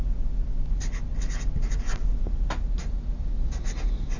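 Marker pen writing letters on a board: a run of short, scratchy strokes starting about a second in.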